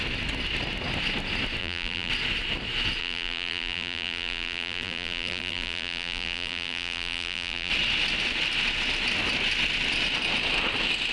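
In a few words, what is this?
tractor engine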